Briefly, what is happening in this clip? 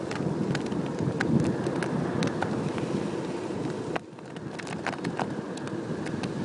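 Kite buggy wheels rolling over a sand beach strewn with shells: a continuous crunching rumble full of sharp cracks, with wind on the microphone.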